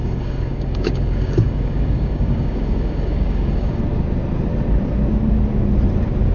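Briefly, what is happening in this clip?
Low, steady engine and road rumble heard from inside a car crawling forward in slow traffic.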